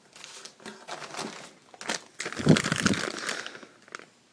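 Clear plastic parts bag crinkling and rustling as hands lift it out of a cardboard box. It is loudest in the middle and fades near the end.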